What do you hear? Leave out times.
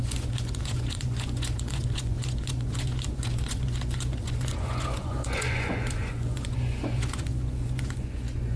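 Soft crinkling and scattered light clicks as a forearm and elbow press and slide over a bare back, with skin, clothing and the padded treatment table rubbing, over a steady low hum.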